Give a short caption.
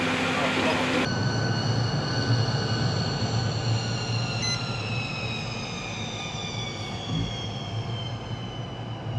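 Lockheed TU-2S jet's General Electric F118 turbofan running: a high whine with several overtones falls slowly in pitch over a low hum.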